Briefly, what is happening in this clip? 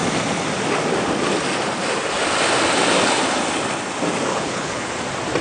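Small sea waves washing in among boulders on a rocky shore.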